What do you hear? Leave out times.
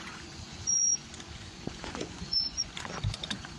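Scattered clicks and light knocks of fishing tackle and boat deck as a bass is reeled in and lifted aboard.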